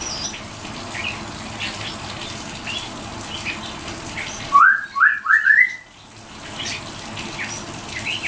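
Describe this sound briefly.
Caged songbirds calling: scattered short call notes and faint high chirps.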